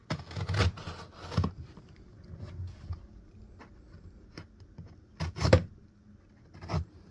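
Knife blade slicing and scraping through duct tape on a cardboard parcel: a series of short rasping cuts and rips, the loudest pair about five seconds in.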